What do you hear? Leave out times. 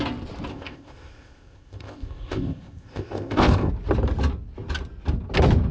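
Scrap items being handled and set down: an irregular run of knocks, clunks and clatter, with several heavy thuds.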